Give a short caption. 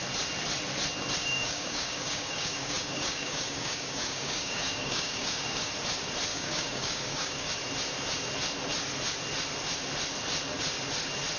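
CT-9914 left-handed plastic-bag wicketer running at production speed: a steady fast mechanical clatter with hiss from its spinning stacking arms and bag-feeding mechanism.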